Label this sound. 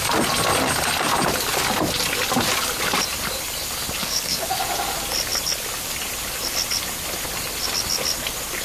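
bamboo basket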